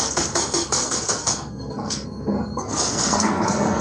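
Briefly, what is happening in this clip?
Hydraulic rock breaker on an excavator hammering stone.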